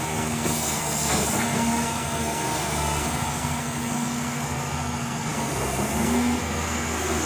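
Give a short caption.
Doosan DX220 excavator's diesel engine running steadily under hydraulic load while the boom, arm and bucket are worked and the upper body swings.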